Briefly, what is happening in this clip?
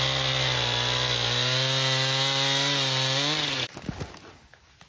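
Wooden knocks and thumps of pine logs being rolled with a cant hook.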